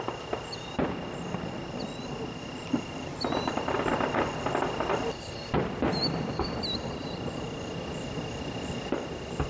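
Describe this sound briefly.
Aerial firework shells bursting: two spells of rapid crackling pops, and several single sharp bangs in between and after.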